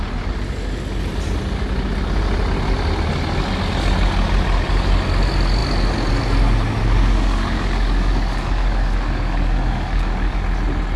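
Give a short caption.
Hino FG8J dump truck's diesel engine running as the truck moves off, a steady low rumble.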